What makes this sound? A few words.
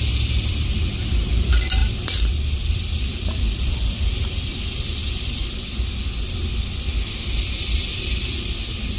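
boat anchor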